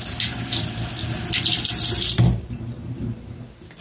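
Bathroom sink faucet running, water splashing over hands and makeup brushes as they are rinsed. A little over halfway through, the water stops with a knock as the tap is shut off.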